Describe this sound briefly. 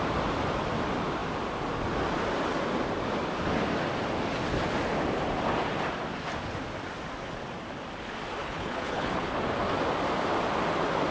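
Surf washing in over a rocky reef shoreline in slow surges, two bigger swells rising and ebbing, with wind rumbling on the microphone.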